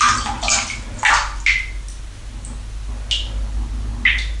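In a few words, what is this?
dripping water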